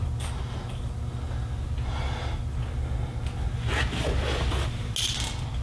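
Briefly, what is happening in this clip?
Hand tools clicking and clinking on metal as nuts come off a truck starter's wiring terminals, over a steady low hum.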